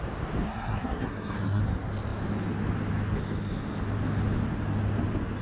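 A motor engine of passing traffic, heard as a steady low hum under a rushing noise, swelling about one and a half seconds in and again a few seconds later.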